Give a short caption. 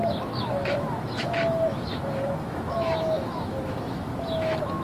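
Birds calling.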